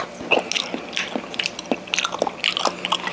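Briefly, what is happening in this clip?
A person chewing a mouthful of raw salmon sashimi, close to the microphone: a run of short, irregular mouth clicks.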